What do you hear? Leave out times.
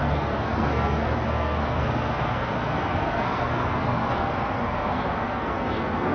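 Steady road traffic noise, with the low hum of passing vehicle engines coming and going.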